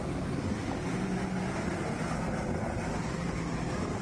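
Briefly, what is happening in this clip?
Toyota Land Cruiser engine running under load as the 4x4 crawls through deep mud.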